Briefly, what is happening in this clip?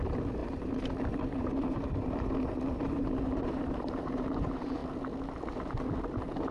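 Electric mountain bike on the move on a trail: the drive motor's steady hum under the noise of Wolfpack Enduro tyres rolling over the ground, with frequent clicks and knocks from the bike over rough terrain.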